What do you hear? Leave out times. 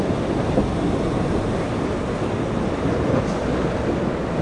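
Steady rush of breaking surf, with wind buffeting the microphone.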